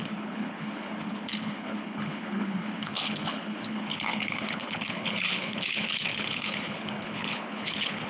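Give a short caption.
Dogs' paws shifting on pebble gravel and stone pavers.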